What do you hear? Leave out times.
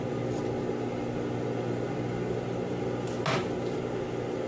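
Steady electric motor hum made of several low tones.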